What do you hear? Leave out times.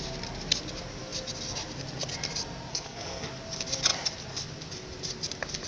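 Sheet of origami paper rustling and crinkling as hands fold and crease it: a run of small, irregular crackles and taps.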